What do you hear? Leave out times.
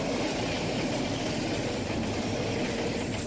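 A freight train of container wagons passing at close range, its wheels running loudly over the rails.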